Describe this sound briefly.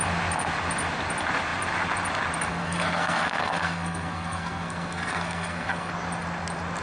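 Chevrolet dump truck engine running with a steady low hum as the truck pulls away slowly, fading slightly as it moves off.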